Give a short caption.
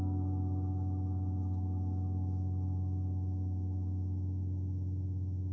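A gong ringing on after a strike: a deep, sustained tone with many wavering overtones, slowly fading, with no fresh strike.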